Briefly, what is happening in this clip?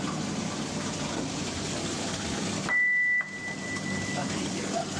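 Mine shaft cage moving down the shaft: a steady rushing noise of travel and falling water over a low hum.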